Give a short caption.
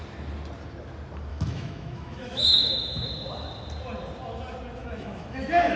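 Indoor football match in a large echoing hall: players shouting and calling to each other, with occasional thuds of the ball being kicked or bouncing.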